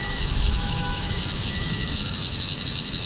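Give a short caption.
Road bike's rear freehub buzzing as the lifted rear wheel spins freely: a rapid, steady ratchet of pawls clicking.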